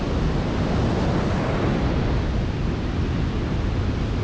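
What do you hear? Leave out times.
Rough sea surf breaking on a sandy shore, a steady wash with waves swelling up a few times, mixed with wind rumbling on the microphone.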